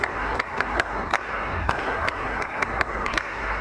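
Applause from many hands, a steady clatter with loud single hand claps standing out above it, dying down near the end.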